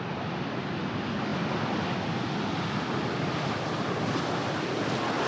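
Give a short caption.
Jet engine noise of a Boeing 787-10 airliner on landing.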